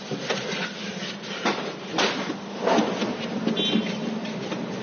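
Scattered knocks and rustles as the sheet-metal trunk of an old Toyota Corolla GL is handled and inspected, with a brief high squeak near the end.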